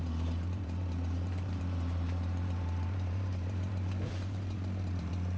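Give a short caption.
Diesel engine of a tracked feller buncher running steadily under load.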